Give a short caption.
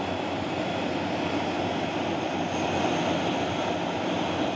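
Bluebird K7 hydroplane's Bristol Siddeley Orpheus jet engine running steadily on a stationary engine run: a continuous rushing jet noise with a high, steady turbine whine over it.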